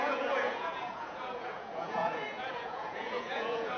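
Indistinct talk and chatter from several voices in a large hall, with no clear words.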